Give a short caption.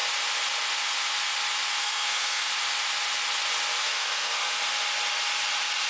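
Electric belt grinder running steadily with no work on the belt: an even hiss from the belt and motor with a faint steady tone, unchanging throughout.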